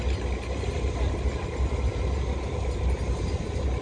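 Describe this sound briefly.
Fishing trawler's diesel engine running steadily as the boat heads out, a continuous low rumbling drone.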